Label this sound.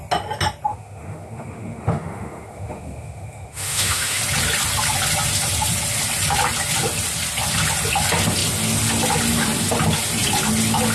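water tap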